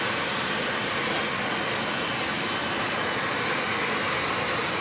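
Jet engines of a taxiing Airbus A321 and Boeing 777-300ER: a steady rush of engine noise with a faint steady hum underneath, holding level throughout.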